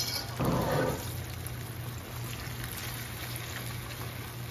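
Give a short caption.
Chicken stock simmering in a frying pan over a steady low hum.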